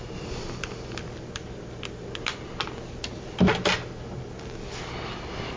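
Small plastic-and-metal clicks of test-lead banana plugs being pushed into a bench power supply's output binding posts, about half a dozen scattered over the first three seconds, then two louder knocks about three and a half seconds in as the multimeter is handled.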